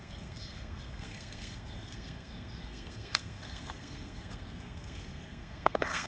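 Cat hissing briefly near the end, a short sharp spit followed by a breathy hiss, over a steady low background rumble.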